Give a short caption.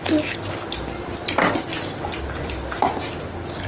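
Tableware sounds of a meal.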